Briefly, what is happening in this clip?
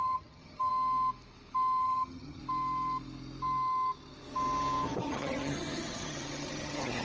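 Military wrecker's diesel engine running under load while towing a crane.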